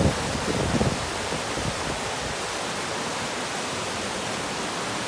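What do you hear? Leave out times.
Mountain creek rushing in small cascades over granite boulders: a steady, even rush of whitewater.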